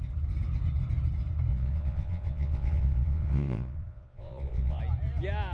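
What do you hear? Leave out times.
Car engine with a valved performance exhaust pulling hard.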